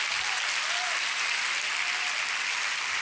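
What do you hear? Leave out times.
A women's audience applauding steadily.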